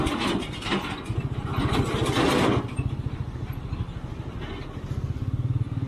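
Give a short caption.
Motorcycle engine running at road speed, heard from the rider's seat as a steady, rapid low beat.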